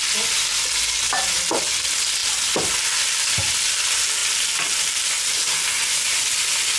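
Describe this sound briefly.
Pieces of meat sizzling as they sear in hot oil in a cast-iron Dutch oven, stirred with a wooden spatula that knocks against the pot a few times.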